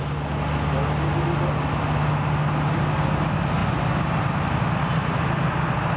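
Diesel engine of a heavily loaded truck running steadily at one pitch, with road traffic noise around it.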